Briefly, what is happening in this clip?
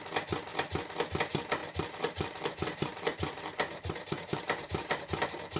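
Scale-model Little York hit-and-miss gas engine, spark-ignited with twin cast-iron flywheels, running. It makes a rapid, regular clatter of sharp clicks and knocks that goes on steadily.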